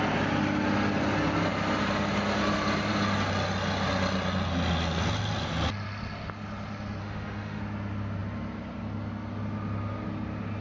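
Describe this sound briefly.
John Deere 544E wheel loader's diesel engine running loudly and steadily.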